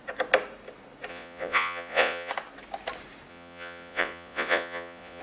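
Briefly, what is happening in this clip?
Irregular sharp metallic clicks and taps of a Phillips screwdriver driving screws through a monitor arm's mounting plate into the back of a computer monitor.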